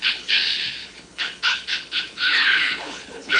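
Laughter: a run of short high-pitched giggles, with a brief pause and a longer laugh about two and a half seconds in.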